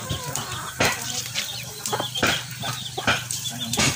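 Chickens clucking, with sharp crackles from the wood fires under the woks about once a second.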